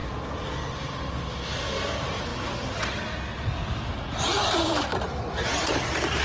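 Traxxas Maxx RC monster truck's brushless electric motor revving, with tyre noise on concrete, rising loud about four seconds in. This is followed by sharp knocks of the truck hitting the concrete, a failed backflip attempt.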